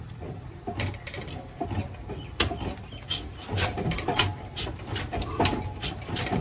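Old 35 HP Hornsby diesel engine running with its large flywheel spinning: a low, uneven pulsing with many irregular sharp knocks and clanks.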